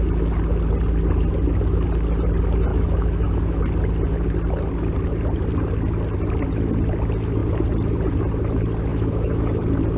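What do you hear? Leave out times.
Watersnake T24 electric trolling motor running at a steady hum, with water washing along the kayak's hull as it moves forward.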